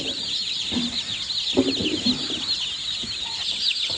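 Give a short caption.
A brood of newly hatched chicks peeping continuously, many high-pitched calls overlapping.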